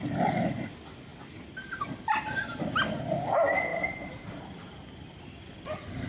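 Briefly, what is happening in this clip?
Dogs barking and yipping in short, irregular calls.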